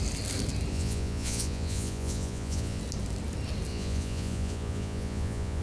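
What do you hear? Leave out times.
Fried potato corn dog's breadcrumb crust crackling faintly as it is pulled apart by hand, with soft squishing from the mashed potato and melted cheese inside.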